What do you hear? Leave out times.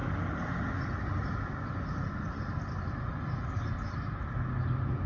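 Downtown street ambience.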